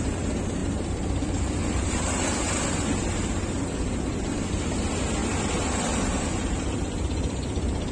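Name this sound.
boat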